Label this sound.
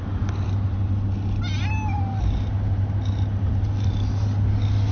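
cat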